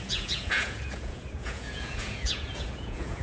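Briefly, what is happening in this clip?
Small birds chirping, many short quick calls sweeping downward in pitch and scattered throughout, over a steady low outdoor rumble.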